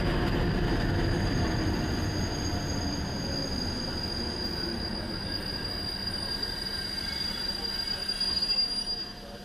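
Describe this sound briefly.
A ČD class 754 diesel locomotive and its passenger coaches rolling past.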